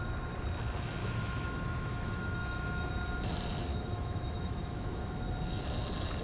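Large sportfishing yacht's diesel engines running, a steady low rumble with the rush of propwash, and a few thin steady whining tones above it.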